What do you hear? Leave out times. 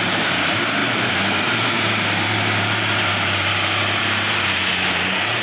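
Tata SE1613 truck's diesel engine idling steadily.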